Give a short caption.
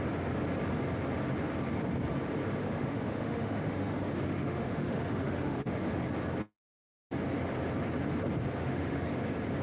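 Steady road and engine noise inside a van's cabin at highway speed.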